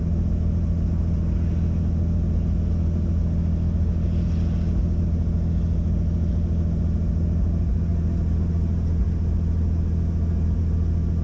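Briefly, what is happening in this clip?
Helicopter's engine and rotor running steadily: a loud, even drone with a strong low hum that does not change.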